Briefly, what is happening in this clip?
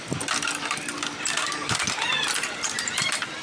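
Clear mylar drum-head film crackling and crinkling, mixed with sharp metallic clicks from pliers on the steel hoop, as the film is worked around the rim.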